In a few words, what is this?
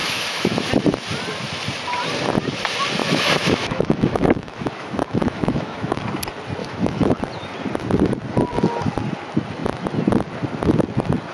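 wind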